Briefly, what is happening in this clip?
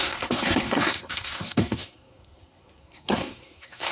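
Plastic trash bags and plastic-wrapped packages rustling and crinkling as they are handled.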